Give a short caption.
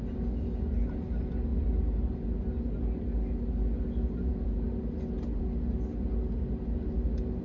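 Cabin noise of an Airbus A320-family jet airliner taxiing on the ground: a steady low rumble of engines at taxi power and the rolling gear, with a constant droning hum over it.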